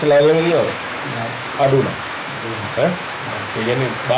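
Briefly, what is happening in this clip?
A man's voice speaking in short phrases with pauses between them, over a steady background hiss.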